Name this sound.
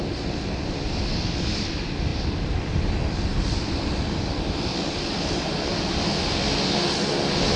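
aircraft engine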